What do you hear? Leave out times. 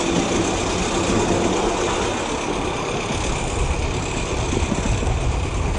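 Miniature steam train running along its track with riders aboard: a steady, noisy rumble of the small locomotive and its wheels on the rails.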